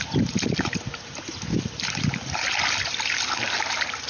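Shallow muddy water and mud sloshing and squelching as a person wades and scoops through it by hand, in irregular soft splashes, several close together in the first second.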